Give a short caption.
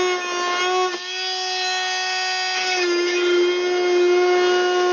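Fein Multimaster oscillating multi-tool running with a steady high buzz, its blade cutting through plastic to break the joins where the plastic melted and rewelded itself in the earlier cut. The pitch dips slightly a few times as the blade bites harder.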